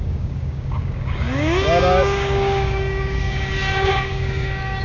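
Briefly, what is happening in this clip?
Electric motor and APC 8x4 propeller of a Hobbyking Cloudsurfer RC plane spinning up at hand launch.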